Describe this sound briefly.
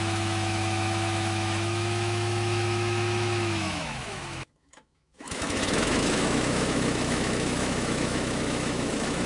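A machine hums steadily with several fixed tones.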